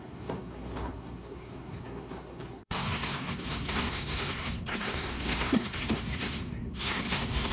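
Aluminium foil crinkling and rustling loudly and irregularly as hands press and fold it around the rim of a dish, starting about two and a half seconds in after a quieter stretch.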